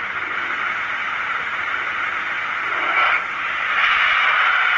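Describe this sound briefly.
Steady hiss of background noise.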